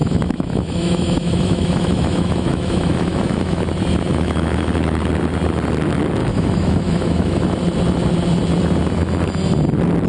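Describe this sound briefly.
DJI Phantom quadcopter's four electric motors and propellers buzzing steadily in flight, heard from the camera mounted on the drone itself; the pitch wavers slightly as it manoeuvres.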